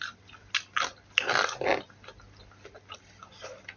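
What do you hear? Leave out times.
Chewing a fried chili dynamite roll: irregular crunches and mouth clicks.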